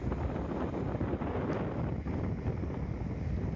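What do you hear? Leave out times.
Strong storm wind buffeting the phone's microphone in heavy rain: a loud, gusty rumble with the hiss of the downpour.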